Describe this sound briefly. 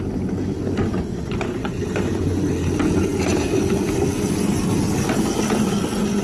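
Chain-driven electric ride-on miniature locomotive running along the track with a gondola car in tow: a steady low rumble and whir from the wheels and drive, with scattered sharp clicks and knocks.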